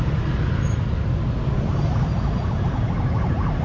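An emergency-vehicle siren comes in about halfway through, warbling rapidly up and down, over a steady low rumble of road traffic.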